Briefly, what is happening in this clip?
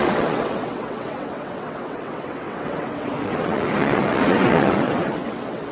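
Surf on a sandy beach.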